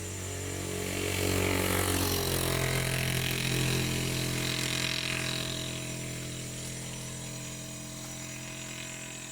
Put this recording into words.
In the side of the road, Traffic Sound, Small village, Bus station, Very hot weather, Zoom H2n MS+ XY